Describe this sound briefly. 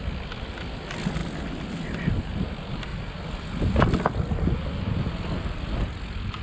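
Wind rumbling on a helmet-mounted camera's microphone while riding a bicycle over paving, with scattered clicks and knocks.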